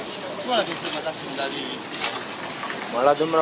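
Paratha frying in hot fat on a large flat iron griddle, sizzling steadily. A short sharp click comes a little past one and a half seconds in, and a man's voice is heard near the end.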